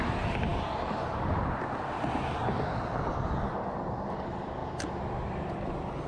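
Steady road traffic noise from cars and trucks on the bridge, with a low engine hum coming in about halfway through. A single sharp click comes about four and a half seconds in.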